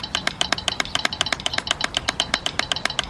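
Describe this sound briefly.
Drumsticks striking a rubber practice pad in an even, steady stream of fast strokes, stroke-technique practice at 110 bpm.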